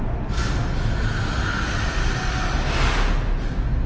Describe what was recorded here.
Trapani, Corso Vittorio Emanuele, the bells